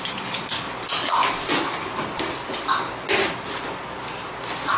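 Scattered clicks and knocks from a beagle searching: claws tapping on a wooden floor and paws knocking against plastic tubs set on chairs. The loudest knock comes about three seconds in.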